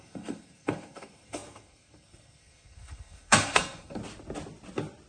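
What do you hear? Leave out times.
Hands handling a tool tube mounted on a compact tractor, making a string of light knocks and clicks.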